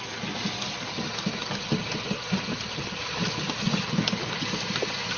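Cast net being hauled aboard and spilled onto a boat deck full of shad, with a run of soft, irregular thumps.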